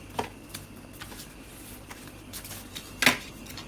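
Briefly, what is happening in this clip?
Paper and cardboard packaging handled by hand: the iPad's paper documents envelope and inner box pieces rustling and sliding in spells, with a few light taps and clicks.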